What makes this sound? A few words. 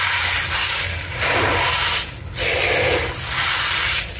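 cornstarch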